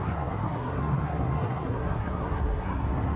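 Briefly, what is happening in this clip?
Steady, low rumble of road traffic.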